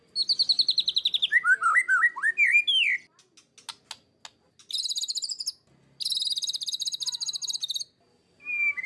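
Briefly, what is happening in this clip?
White-rumped shama (murai batu) singing.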